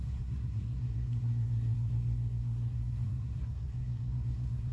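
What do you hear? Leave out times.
1978 Ford Bronco's V8 engine running slowly under load as the truck crawls up and over a rock ledge, with a low, steady rumble.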